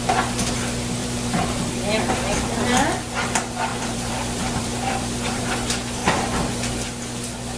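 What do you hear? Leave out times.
Chicken pieces sizzling steadily in a frying pan, with a spatula stirring and scraping thick mashed potatoes in a pot beside it and now and then clicking against the pot.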